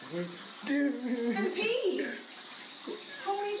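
Water running steadily from a clogged, overflowing toilet that keeps refilling, spilling onto the floor, with excited voices over it.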